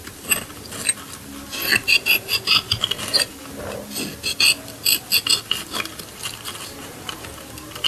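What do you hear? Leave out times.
A small knife scraping and cutting along a spiny cactus stem, trimming off the spines: crisp scratching and clicking in short bursts, with quieter spells between.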